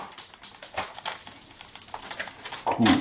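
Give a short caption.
Airsoft AK-105 firing BBs on semi-automatic in rapid strings of quick, evenly spaced shots.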